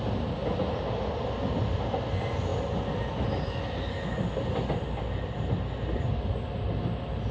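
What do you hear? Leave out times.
Train running along the line, heard from inside the carriage: a steady rumble of wheels on rail.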